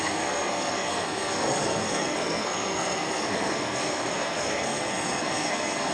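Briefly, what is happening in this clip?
Steel coil slitting line running: steady mechanical noise as steel strip feeds from the coil through the slitter head, with several high, steady whining tones over it.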